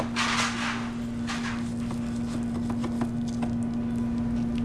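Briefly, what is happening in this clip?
Knife carving a roast goose in a foil pan.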